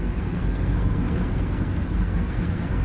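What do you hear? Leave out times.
Car interior noise while driving.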